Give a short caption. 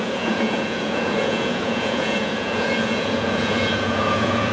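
Union Pacific coal train's hopper cars rolling past on the rails with a clickety-clack and a steady high wheel squeal.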